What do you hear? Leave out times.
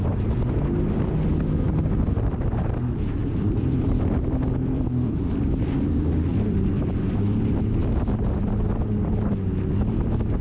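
2022 Yamaha EX Sport WaveRunner's 1049 cc three-cylinder four-stroke TR-1 engine running under way, with wind buffeting the microphone and water rushing past the hull.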